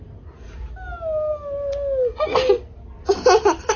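A small child's long, drawn-out vocal note, sliding slowly down in pitch for over a second, followed by short bursts of giggling laughter near the end.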